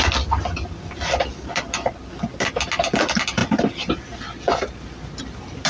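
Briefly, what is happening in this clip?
Raw cornstarch being chewed and crunched, with soft clicks and crackles throughout.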